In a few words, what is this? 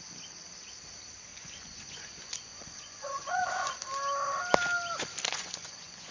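rooster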